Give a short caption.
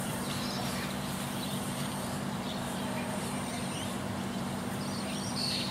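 Steady low hum with faint high chirps now and then.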